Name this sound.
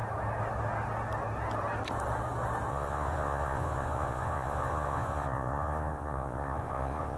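goose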